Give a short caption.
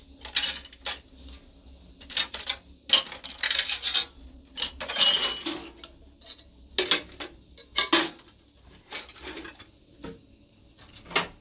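Metal pots, a kettle and plates, along with plastic jugs and bowls, being handled, knocked together and set down: an irregular run of short clanks and knocks.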